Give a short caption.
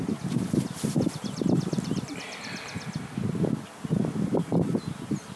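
Honeybees buzzing around an open hive, the buzz swelling and fading irregularly as individual bees fly close past the microphone.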